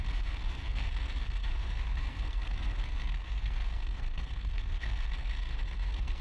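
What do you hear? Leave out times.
Motorcycle cruising at a steady road speed, its engine running under a constant rush of wind buffeting the helmet-mounted microphone.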